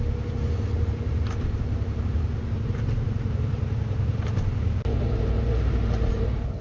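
Heavy truck's diesel engine running steadily under way, a loud low drone heard inside the cab, with a change in the engine note about four and a half seconds in.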